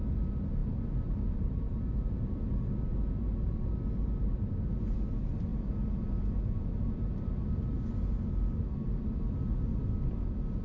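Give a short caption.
Cabin noise inside a taxiing Airbus A321neo: a steady low rumble of its Pratt & Whitney geared turbofans at taxi power and of air and airframe, with a faint steady whine. A few faint clicks or rattles sound above it.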